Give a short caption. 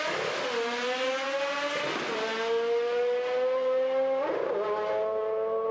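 Mazda FC RX-7 drag car launching and accelerating flat out down the strip. The exhaust pops and crackles at the launch, shooting flame.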